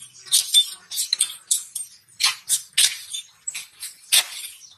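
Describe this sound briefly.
Hoof knife paring a donkey's hoof: a fast, irregular run of sharp crunching and scraping strokes as the blade shaves away the hoof horn.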